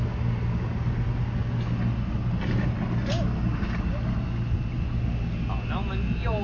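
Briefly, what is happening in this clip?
Tour boat's motor running at a steady cruise with a constant low hum, the boat moving along calm water.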